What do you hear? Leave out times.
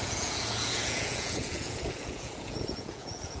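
Airbus A330 airliner on final approach.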